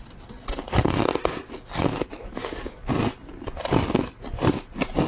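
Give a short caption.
Close-up crunching and chewing of frozen ice coated in dry buckwheat powder: dense, irregular crackling bites and chews.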